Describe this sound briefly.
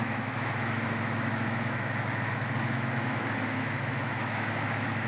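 Class 55 Deltic diesel locomotive D9009's twin Napier Deltic two-stroke engines running loud and steady as it pulls away from the platform.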